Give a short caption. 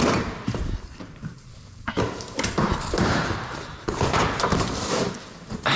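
A BedRug truck-bed mat being unrolled and pressed flat on the floor by hand: irregular dull thumps and handling noise from the thick, squishy mat.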